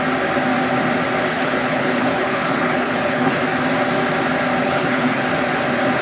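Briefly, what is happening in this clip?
Steady hum of an HB-E300 hybrid railcar heard from inside the passenger cabin: several held tones over an even noise, with no rise or fall in pitch.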